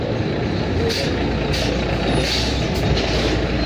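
A heavy motor vehicle, such as a truck, running past on the road: a steady low engine rumble under a broad noise, with a few short hissing bursts.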